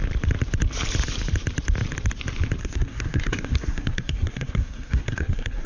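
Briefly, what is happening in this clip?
Mountain bike riding fast down a rough dirt trail, heard from a handlebar-mounted camera: a dense, irregular clatter of rattles and knocks from the bike over the bumps, over the low rumble of the tyres on dirt.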